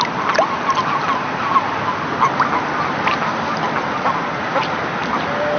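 A faint, continuous chorus of many short overlapping calls from toads gathered in a pond to spawn, over a steady hiss, with scattered faint clicks.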